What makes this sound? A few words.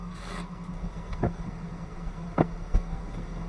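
cordless drill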